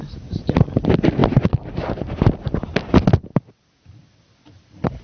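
Screwdriver forced into a tight laptop case screw and turned, making a loud burst of rapid clicking and scraping close to the microphone for about three seconds, then one more click near the end.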